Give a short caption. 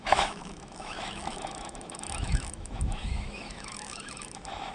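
Wading through shallow water: water sloshing around the legs with dull thumps of the steps.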